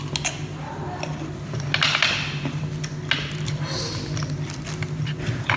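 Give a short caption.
Light clicks and taps of hands handling a cut green fruit over a ceramic bowl.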